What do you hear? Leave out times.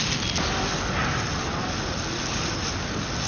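Outdoor ambience dominated by wind on the microphone.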